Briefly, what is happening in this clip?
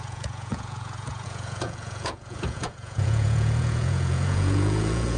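Subaru WRX's FA24 turbocharged flat-four engine, fitted with a Perrin turbo inlet, running steadily as heard from inside the engine bay, with scattered knocks and clicks.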